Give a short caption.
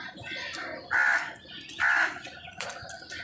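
House crows calling.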